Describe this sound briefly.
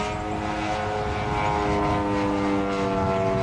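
Single-cylinder two-stroke RCGF 55cc gas engine and propeller of a giant-scale RC aerobatic plane in flight. The note rises and falls with throttle changes and the plane's passes.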